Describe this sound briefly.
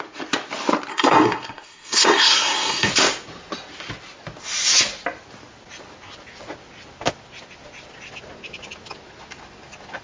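Handling noise as a bicycle inner tube's cardboard box is opened and the rubber tube is worked over a plywood wheel.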